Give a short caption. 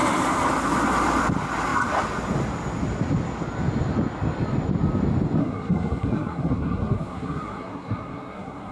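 Irish Rail 22000 Class InterCity Railcar, a diesel multiple unit, passing through the station at speed without stopping.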